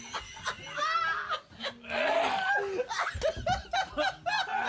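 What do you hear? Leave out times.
Several men laughing hard, in bursts, with shouts and short knocks of movement among the laughter.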